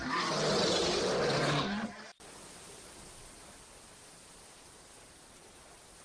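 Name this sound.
lion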